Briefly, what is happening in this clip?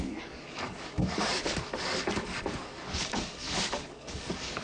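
Clothes iron being worked quickly over a long cloth robe: fabric rustling and the iron sliding over the cloth, with small clicks and a few sharp knocks.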